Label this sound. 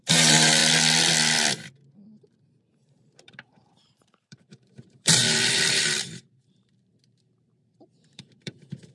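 impact wrench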